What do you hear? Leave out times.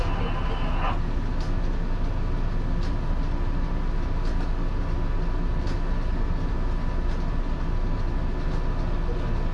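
Cab of an electric railcar standing at a station.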